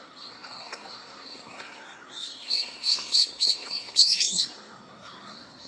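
Small songbirds chirping: a string of short, arching chirps, with a louder run of quick chirps and rising whistles about halfway through.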